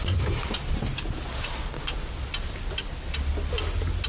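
Hazard-warning flasher in an Iveco lorry cab ticking steadily, about two clicks a second, over a low steady hum.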